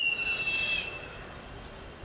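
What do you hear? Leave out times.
Parrots calling.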